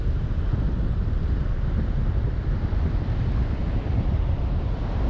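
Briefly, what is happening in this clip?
Strong wind buffeting the microphone over breaking surf.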